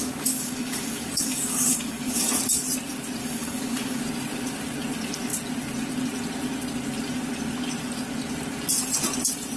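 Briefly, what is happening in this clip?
Metal spatula scraping and stirring Gobindobhog rice as it fries in ghee in a metal kadai, grains rattling against the pan.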